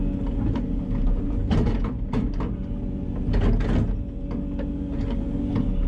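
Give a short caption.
Hidromek 140 hydraulic excavator running steadily, heard from inside its cab.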